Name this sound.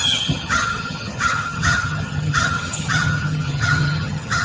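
crow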